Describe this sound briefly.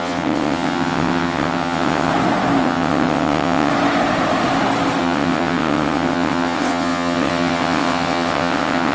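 A motor running steadily, a constant hum with a few held tones and no breaks.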